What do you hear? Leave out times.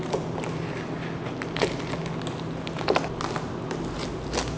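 Masking tape being peeled off a car's door and window trim and crumpled in the hand: scattered crinkles and crackles with a few sharper snaps, over a steady low hum.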